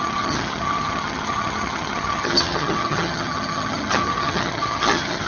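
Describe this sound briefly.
Mack LEU garbage truck's diesel engine running while its Bridgeport Ranger automated side-loader arm lifts, dumps and sets down a 300-gallon cart, with sharp clanks and bangs of the cart and arm.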